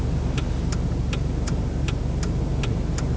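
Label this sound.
ticking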